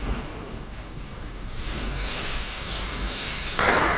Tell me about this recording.
Grosses Treppenhaus in hohem Industriehinterhofgebäude, diverse Schritte, soundmap nrw: social ambiences, topographic field recordings